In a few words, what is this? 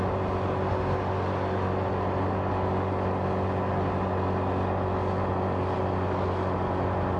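motorbike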